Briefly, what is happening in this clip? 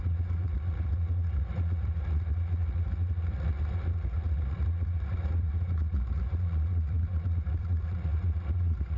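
Van's RV-4 light aircraft's piston engine and propeller running at taxi power.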